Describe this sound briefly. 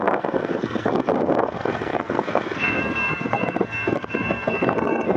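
Wind buffeting the microphone over the distant sound of an approaching train.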